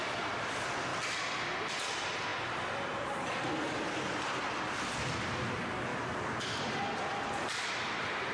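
Ice hockey play: several sharp slaps and knocks of sticks and puck, scattered unevenly, over a steady loud hiss of rink noise.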